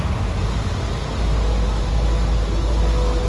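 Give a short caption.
Recorded sound of a Saturn V rocket launch played over a show's loudspeakers.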